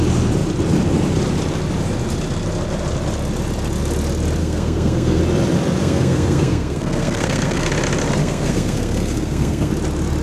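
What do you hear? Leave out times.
Inside a moving bus.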